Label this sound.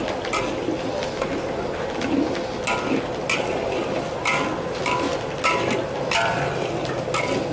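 wok stirring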